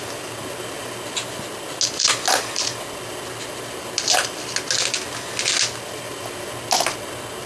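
Hard plastic paw-shaped dog puzzle toy (Paw Hide) clicking and clattering as a poodle puppy noses and paws at its yellow lids: a scatter of about ten sharp clicks and knocks, several in quick runs.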